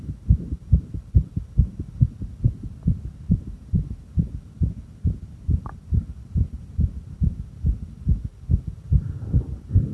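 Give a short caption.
Fast, strong heartbeat: low thumps repeating in a steady, even rhythm.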